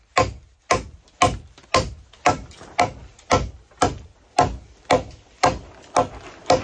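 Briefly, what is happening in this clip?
Axe chopping into a wooden log, cutting out a groove.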